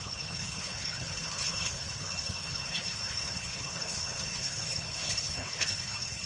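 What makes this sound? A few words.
ambient noise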